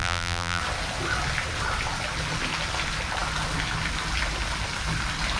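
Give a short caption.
Steady fine pattering and trickling of water around the kayak.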